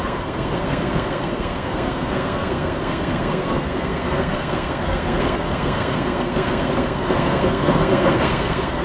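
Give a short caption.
Wind noise rushing in through a slightly cracked-open car window at highway speed, over steady road and tyre noise, heard inside the cabin of a 2014 Subaru Crosstrek driving through a high-wind snowstorm.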